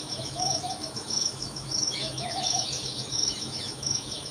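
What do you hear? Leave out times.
Outdoor dawn ambience of insects and birds.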